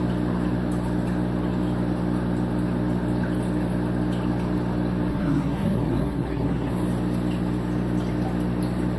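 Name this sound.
machine hum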